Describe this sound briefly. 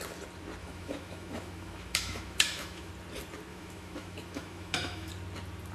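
A person eating rice and soup with a spoon and fingers: chewing and wet mouth smacks, with a few sharp clicks.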